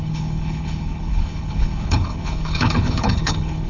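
A pole prodding around inside a pontoon boat's under-seat storage compartment, giving several sharp knocks against the compartment and the plastic container in the second half, over a steady low hum.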